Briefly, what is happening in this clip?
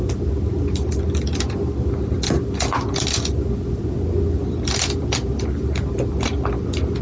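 A diamond-painting drill pen tapping resin drills onto the sticky canvas.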